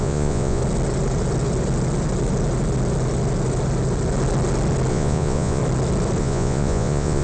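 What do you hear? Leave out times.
Yak-52's nine-cylinder Vedeneyev M-14P radial engine and propeller running steadily in flight, heard loud from inside the cockpit.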